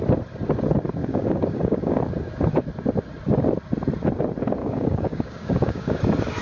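Wind buffeting the microphone while riding along a road in an open vehicle, a rough, gusting rumble with the vehicle's running and road noise beneath.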